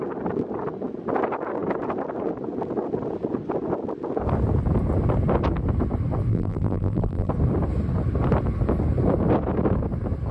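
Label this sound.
freight train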